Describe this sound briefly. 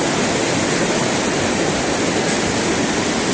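A river full of water flowing fast: a steady, unbroken rush of water noise with no change in level.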